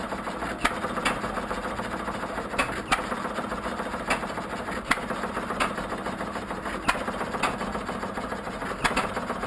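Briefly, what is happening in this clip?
1937 John Deere hit-and-miss engines running while turning gear-driven ice cream freezers.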